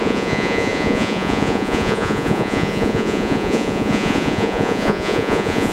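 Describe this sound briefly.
Kawasaki R143 subway car heard from inside while running along the track.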